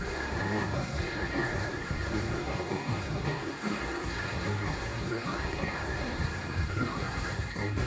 Taoyuan Village, Beitou - Taiwanese opera
Taiwanese Opera, Zoom H4n + Soundman OKM II